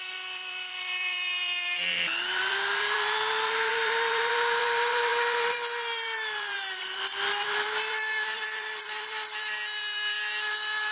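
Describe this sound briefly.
Electric shop tools running one after another, each a steady motor whine that changes abruptly to the next, the pitch sagging briefly when the tool bites. First a metal lathe turns a brass fitting.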